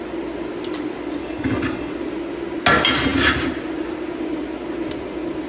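Steel parts being set down on a steel welding table: a light knock a little under one and a half seconds in, then a sharp metallic clank with a short ringing tail about two and a half seconds in, over a steady low hum.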